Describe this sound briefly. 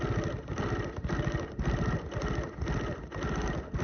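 Quilting machine stitching through the layers of a quilt.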